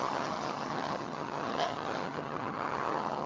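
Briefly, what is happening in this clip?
Road traffic passing close by: city buses and cars going past one after another, a steady rushing noise of engines and tyres that swells and eases with each vehicle, with some wind on the microphone.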